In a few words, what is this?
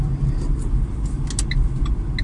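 car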